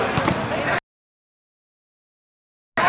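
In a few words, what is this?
voices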